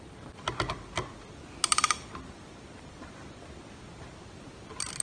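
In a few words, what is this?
ratchet wrench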